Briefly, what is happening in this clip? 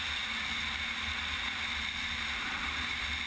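Wind rushing steadily over the onboard camera microphone of a sportbike at track speed. Under it the bike's engine is faintly heard.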